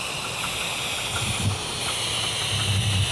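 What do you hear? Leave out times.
7¼-inch gauge miniature steam locomotive pulling a passenger train away.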